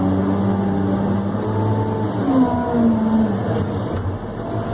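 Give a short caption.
New Holland RG140B motor grader's diesel engine running under way, heard from inside the cab, its pitch rising and falling several times as the engine speed changes.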